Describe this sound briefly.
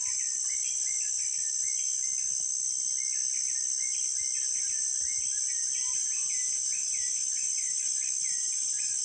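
Forest insects keep up a steady high-pitched shrill drone.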